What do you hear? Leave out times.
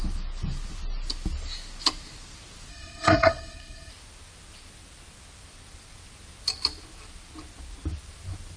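Irregular clicks, clanks and low thumps of a long wrench and hands working the accessory drive belt and its tensioner in a car's engine bay.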